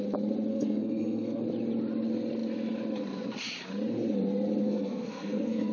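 Maserati Quattroporte V8 exhaust running loud and steady. Its pitch sags briefly about three and a half seconds in, then rises back.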